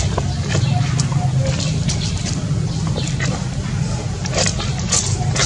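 Baby macaque suckling milk from a feeding bottle: irregular soft clicks and smacks of sucking on the teat, over a steady low rumble.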